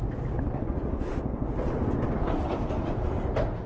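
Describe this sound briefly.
Motorcycle riding at speed, with the engine running under heavy wind noise on the rider's microphone.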